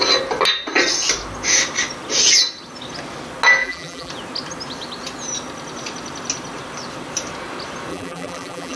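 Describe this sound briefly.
Light metal clinks and taps from a piston and piston rings being handled in the cylinder bores of a Bedford RL six-cylinder engine block while the ring end gaps are checked.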